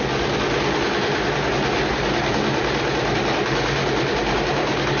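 Gorenje WNHEI washing machine spinning with a soaking wet load, its drum banging and rattling in a loud, rapid, continuous clatter as the machine shakes itself apart.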